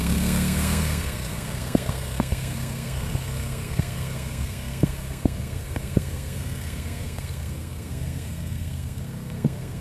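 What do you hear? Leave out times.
150cc go-kart engine running and revving as the kart pushes through mud and grass, its pitch rising and falling with the throttle.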